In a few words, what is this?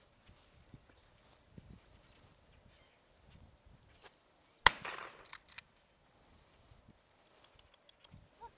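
gunshot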